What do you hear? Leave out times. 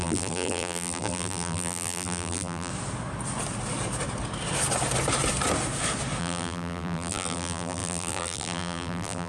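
Cardboard model kit box being handled and opened by hand.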